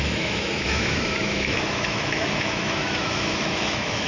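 Steady rumble of city motor traffic, with one engine's low hum standing out from about half a second in until near the end.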